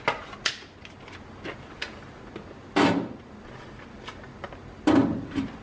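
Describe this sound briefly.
Sharp clicks and knocks of a plastic berry punnet and kitchen strainers being handled at a stainless steel sink.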